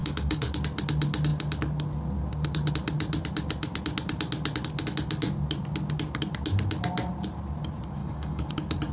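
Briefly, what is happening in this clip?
Metal palette knife working thick wet acrylic paint: rapid sticky clicking and smacking as the blade presses and lifts the paint, in runs with short pauses between strokes.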